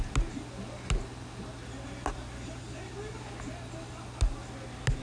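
Key taps on an iPad's on-screen keyboard: six separate sharp clicks at an uneven typing pace, over a faint steady low hum.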